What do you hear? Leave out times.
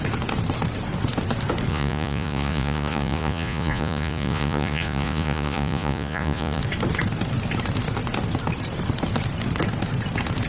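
Steady rain hiss mixed with a gently crackling fire, small pops scattered irregularly throughout.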